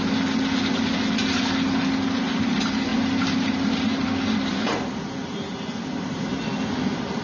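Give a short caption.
Chicken deep-frying in oil in a wok over a gas wok burner: steady burner and kitchen exhaust noise with oil sizzling, and metal utensils clicking against the wok now and then.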